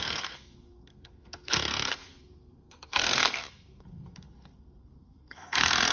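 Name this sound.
power drill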